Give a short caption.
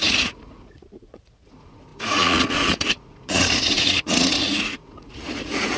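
Bowl gouge cutting into a spinning silver maple crotch bowl on a Powermatic wood lathe, a dense rasping scrape as the inside is hollowed.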